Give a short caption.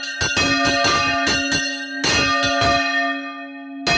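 Church bells swung in full rotation in the Valencian volteig style.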